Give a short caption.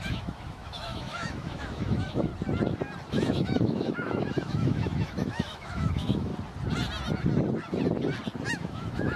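A large flock of snow geese calling constantly: many overlapping short, high honks and yelps from birds feeding together, over an uneven low rumble.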